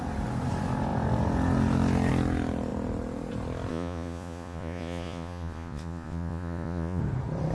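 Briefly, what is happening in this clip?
A motor vehicle's engine running.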